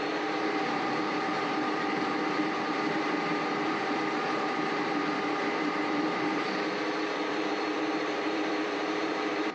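Metal lathe running with a four-jaw chuck spinning: a steady machine whine with several fixed pitches. It is switched off about nine and a half seconds in and winds down to quiet at the end.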